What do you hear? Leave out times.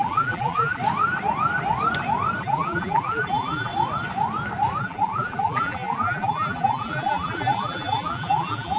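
Fire engine siren in fast yelp mode.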